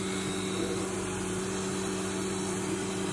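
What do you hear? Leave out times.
Nidek 7070 lens edger grinding an eyeglass lens during its automatic cycle: a steady motor hum from the spinning grinding wheel, with a hiss from the grinding and the water spray on the wheel and lens.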